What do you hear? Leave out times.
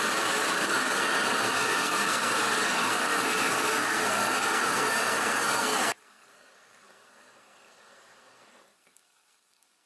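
Hand-held butane cartridge gas torch.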